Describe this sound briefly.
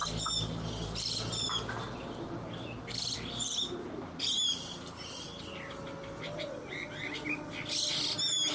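Chinese hwamei (họa mi) songbird calling: clusters of short, high chirps and whistled notes.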